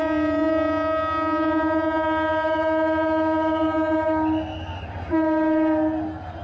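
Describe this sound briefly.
Train horn sounding long, loud held blasts.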